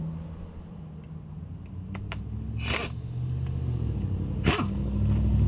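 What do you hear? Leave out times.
Dewalt pneumatic impact wrench on its lowest setting, loosening a car's lug nut: a few sharp clicks of the socket and handling, short bursts of the air motor.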